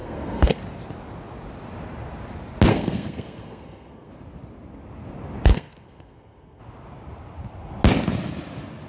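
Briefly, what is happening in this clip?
Daytime firework shells from an 8-shot candle bursting overhead.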